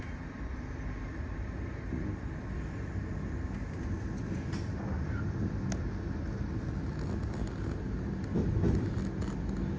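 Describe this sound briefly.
Diesel railcar pulling away from a station, heard from inside the carriage: a steady engine drone and low rumble that grow a little louder.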